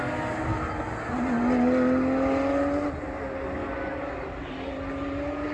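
Porsche 911 GT3 Cup race cars' naturally aspirated flat-six engines at full throttle as several cars pass, each engine note climbing in pitch as they accelerate. Loudest about one and a half seconds in.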